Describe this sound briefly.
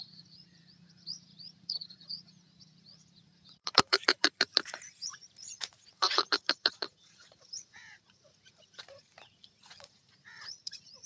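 Grey francolin chicks peeping steadily in a high chirping chatter over a low steady hum.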